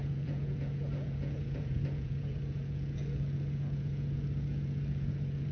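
An engine idling: a steady low drone that holds one pitch without revving or changing.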